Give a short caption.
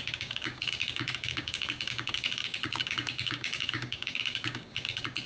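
Fast, continuous typing on a Mode Sonnet mechanical keyboard: a carbon fiber plate with no foam, lubed and filmed Zaku switches and GMK Norse keycaps.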